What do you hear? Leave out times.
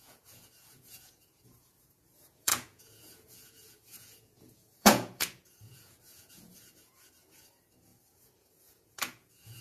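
Wooden rolling pin rolling out a stuffed paratha on a floured board.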